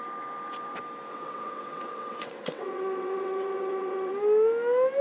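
Audio test tone modulating the CB transmitter, heard over the bench monitor. A steady high tone is followed by two clicks about two and a half seconds in. A lower, fuller tone then starts and holds steady, then glides smoothly up in pitch over the last second or so as the tone generator is swept during the modulation frequency-response check.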